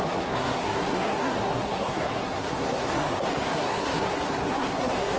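Small sea waves washing steadily against shore rocks, a faint even wash of surf with no distinct breaks.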